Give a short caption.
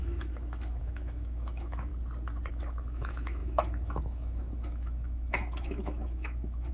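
A small poodle eating from a bowl: faint, irregular crunching and chewing of kibble and chicken mixed with rice.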